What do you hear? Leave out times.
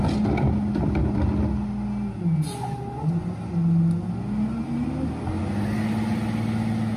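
Heil PowerTrak rear-loader garbage truck on a Freightliner M2 chassis running at the curb, its diesel engine revving up and settling back several times as it drives the hydraulic packer through its cycles.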